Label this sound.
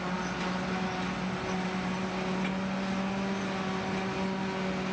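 forage harvester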